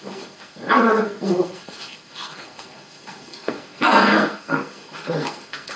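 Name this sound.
dog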